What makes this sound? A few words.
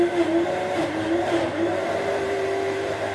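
blender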